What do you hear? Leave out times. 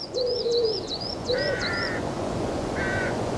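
Birds calling in open countryside.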